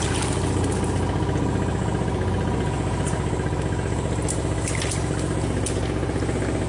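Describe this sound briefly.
A steady low motor drone runs throughout, with scattered crackles, splashes and squelches as hands dig through wet mud and shallow water.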